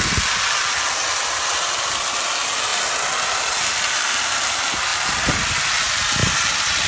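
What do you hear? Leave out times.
Garden hose spraying water onto an air-conditioner filter: a steady hiss whose tone wavers as the spray shifts, with occasional low thumps.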